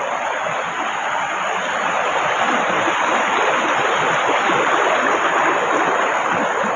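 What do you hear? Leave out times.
Shallow rocky mountain stream rushing steadily over stones.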